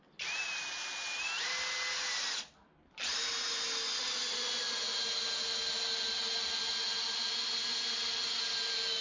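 Skil PWRCORE cordless drill/driver driving a 25 cm screw into a wooden post. There is a short run of about two seconds, a brief pause, then a long unbroken run of about seven seconds, its motor whine slowly dropping in pitch as the screw sinks deeper.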